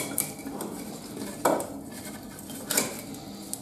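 Split firewood being laid by hand into the steel fuel chamber of an MPM DS lower-combustion boiler, the logs knocking against each other and the chamber walls: three knocks, the loudest a little past halfway.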